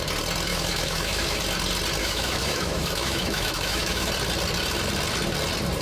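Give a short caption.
A new Chevrolet engine in an M5 Stuart light tank's engine bay running at idle just after being started for the first time.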